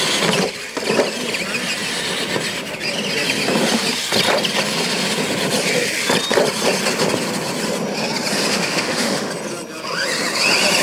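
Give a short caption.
Two radio-controlled monster trucks racing over dirt, their electric motors whining and revving, with tyres scrabbling on the dirt and several sharp knocks.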